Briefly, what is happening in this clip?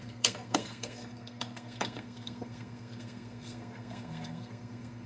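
Metal ladle knocking and scraping against a stainless steel soup pot while stirring: a few sharp clinks.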